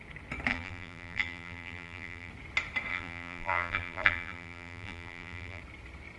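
Metal ladle clinking and scraping against the side of a metal cooking pot as a simmering eggplant curry is stirred: a handful of short clinks, the loudest about four seconds in. A faint steady high tone runs underneath.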